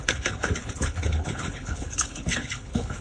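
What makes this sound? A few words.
footsteps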